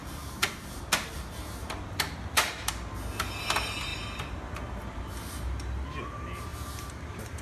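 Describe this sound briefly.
Sharp knocks and clicks from handling a car's front wheel and its plastic wheel cover, over a steady low hum.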